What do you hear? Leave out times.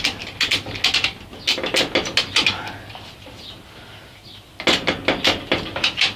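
Ratchet tie-down strap being cranked tight: quick runs of sharp ratchet clicks in four bursts, with short pauses between.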